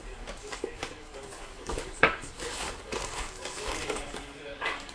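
Foil trading-card packs crinkling and rustling as they are handled and lifted out of a cardboard box, with a sharp tap about two seconds in.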